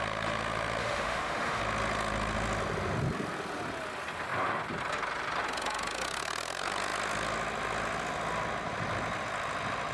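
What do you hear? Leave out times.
Ford 6600 diesel tractor engines running while a front blade pushes soil.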